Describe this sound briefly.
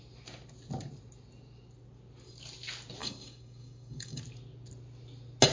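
Wet grated Jerusalem artichoke batter being spooned into a frying pan and pressed into patties with a slotted spoon: soft squishing scrapes and taps.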